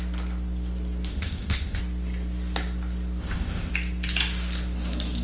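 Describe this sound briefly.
Cooked crab-leg shell being cracked and picked apart by hand: a scatter of short, sharp cracks and snaps with a little crunching, over a steady low hum.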